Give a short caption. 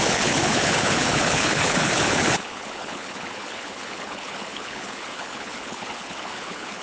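Waterfall pouring down a mossy rock face, a loud, close, steady rush of falling water.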